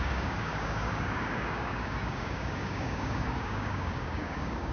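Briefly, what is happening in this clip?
City street traffic: cars and other motor vehicles passing, a steady low engine rumble with tyre noise that swells and fades as vehicles go by.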